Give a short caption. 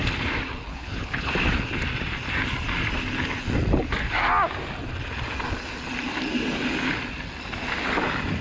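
Mountain bike ridden fast over dirt lines and a gravel track: steady wind noise on the camera's microphone mixed with tyre noise on dirt and gravel, broken by frequent knocks and rattles from the bike.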